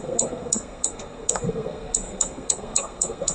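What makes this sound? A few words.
computer mouse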